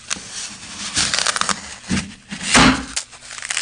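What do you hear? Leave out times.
Baked black floral foam with a set layer of recycled foam paste being broken and crushed by hand: dry crunching and crackling in bursts.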